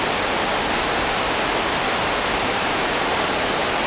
Rheinfall, Schweiz - Wasserfall
4 Kanalaufname und gemixt auf Stereo.